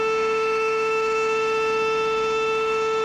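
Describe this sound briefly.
Siren sounding one loud, steady, unbroken tone that neither rises nor falls.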